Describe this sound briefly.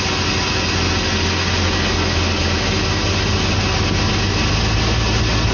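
Sawmill saw machinery running steadily: a constant motor drone under a wash of mechanical noise, with no break while timber is worked at the saw.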